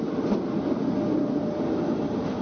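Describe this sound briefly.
JR 203 series KRL electric commuter train running past with a steady rumble, its wheels clicking now and then over rail joints. Its running sound is soft and smooth.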